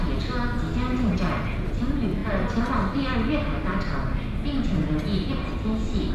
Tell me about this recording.
In the station hall, Night station hall, Binaural recordings, Sony PCM D100+ Soundman OKM II